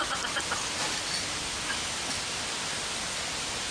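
A rapid series of small animal chirps, about ten a second, fading out within the first second, then only quiet room tone.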